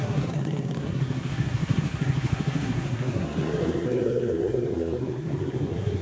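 Sport motorcycle exhausts on a city street: a red superbike passing at low revs, then, about halfway through, a Honda CBR 1000RR's inline-four revving up, its pitch rising as it pulls away.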